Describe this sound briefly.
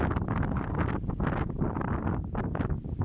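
Strong sea wind buffeting the microphone in gusts, a low rumbling roar that swells and eases, with leaves rustling in the trees.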